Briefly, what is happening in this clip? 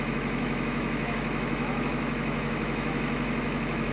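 JCB backhoe loader's diesel engine idling steadily, with no revving.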